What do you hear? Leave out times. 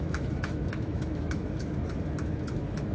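Airbus A321 cabin on its ground roll along the runway: a loud, steady low rumble of engines and wheels.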